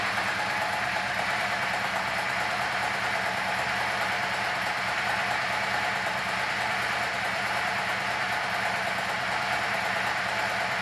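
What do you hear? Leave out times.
Yamaha V Star 650 Custom's air-cooled V-twin engine idling steadily.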